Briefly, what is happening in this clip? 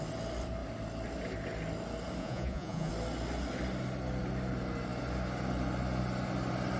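John Deere 6420S tractor's four-cylinder diesel engine running as the tractor drives, its note rising and falling several times with the throttle.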